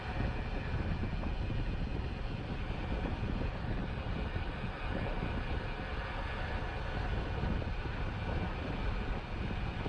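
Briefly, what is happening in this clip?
Steady wind rushing and buffeting over a chest-mounted GoPro's microphone as the road bike rolls along.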